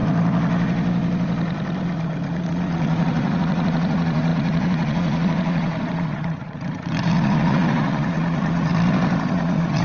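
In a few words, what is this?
model aircraft engine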